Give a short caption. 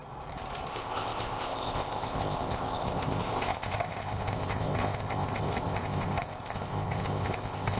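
Wind rushing over a bicycle-mounted action camera's microphone, with road rumble and crackling rattles from riding at speed in a road-race bunch. The noise drops briefly a few times.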